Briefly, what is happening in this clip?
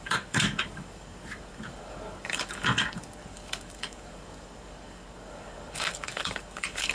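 Scattered sharp clicks and taps of handling: a CPU cooler with its push-pin bracket being positioned and lined up over a motherboard's mounting holes.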